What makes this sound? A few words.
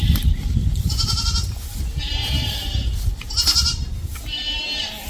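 goat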